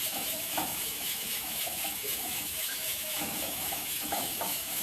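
Chopped garlic sizzling steadily in hot oil in a frying pan on a gas burner, stirred with a spoon, with a few light scrapes of the spoon against the pan.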